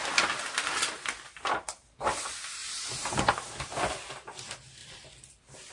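Protective cover sheet of a diamond-painting canvas being peeled back, rustling and crackling. The canvas is then slid and smoothed flat by hand, and the noise tapers off near the end.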